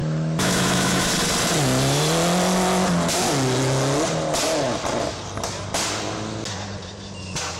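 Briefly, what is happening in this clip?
Rally cars passing in turn on loose gravel, engines revving hard and falling back through gear changes and lifts, with gravel and tyres hissing and sliding under them.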